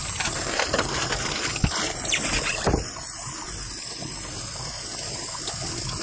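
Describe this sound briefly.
Cold water running from a kitchen tap into a stainless steel sink and splashing over pork knuckles being rinsed by hand, with occasional knocks against the sink.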